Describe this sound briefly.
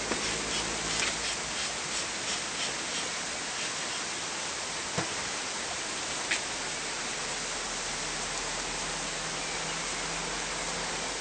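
Honeybees buzzing around an open hive over a steady hiss.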